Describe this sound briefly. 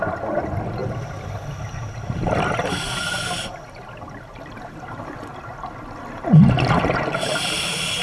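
Scuba diver breathing underwater through a regulator.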